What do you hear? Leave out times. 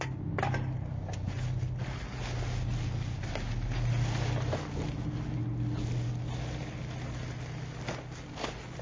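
Plastic rubbish bags rustling and crinkling as gloved hands pull and shift them through a full bin.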